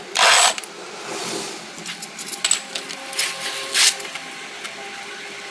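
Red corded electric drill running in two short bursts, about a second and then half a second long, driving screws through a steel hinge into pine boards. Light clicks and knocks follow, of the hinge and screws being handled on the wood.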